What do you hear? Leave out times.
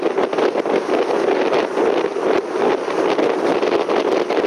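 Steady drone of a car driving at speed: engine and tyre noise on tarmac with a rushing hiss, even throughout.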